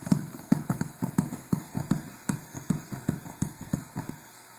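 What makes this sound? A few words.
kitten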